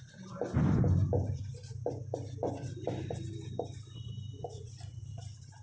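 Marker pen writing on a whiteboard: a quick run of short strokes and taps, with a faint squeak partway through. A brief, louder noise comes about a second in, over a steady low hum.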